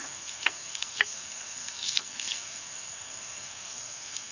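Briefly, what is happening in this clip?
Steady high-pitched chorus of insects in the forest.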